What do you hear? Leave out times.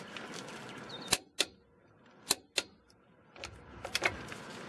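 Scattered sharp metal clicks and clanks from a socket, extension and click-type torque wrench being fitted and worked on a wheel lug nut.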